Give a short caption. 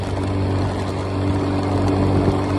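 Scooter engine running steadily at cruising speed, with wind and road noise on the microphone while riding.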